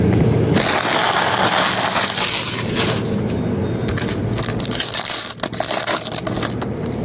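Foil trading-card pack wrappers crinkling as they are handled, then a pack being torn open with sharp crackles of foil about five to seven seconds in.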